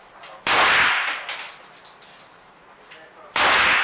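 Two shots from a Smith & Wesson Model 25 revolver firing .45 Colt, about three seconds apart, each trailing off in a short echo.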